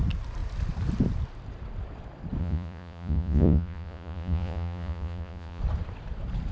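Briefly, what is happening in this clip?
Wind buffeting the microphone in uneven gusts.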